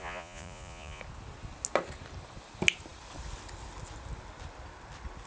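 Close eating sounds: a sip of juice, then a few short, soft wet squishes as fingers pinch off fufu and dip it into okro soup.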